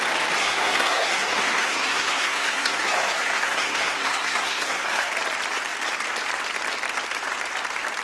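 Studio audience applauding, the clapping slowly dying down, with a few shouts from the crowd in the first seconds.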